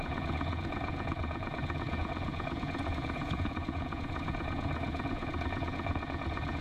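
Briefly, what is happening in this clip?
Miniature live-steam model of an Isle of Man locomotive running along its track, its exhaust beating in a steady, even rhythm with the clatter of its running gear, heard close from the front of the engine.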